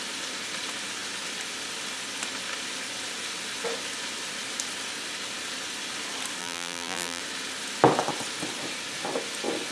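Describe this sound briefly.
Chicken and vegetables sizzling steadily in an electric multi-cooker's pot on its sear/sauté setting.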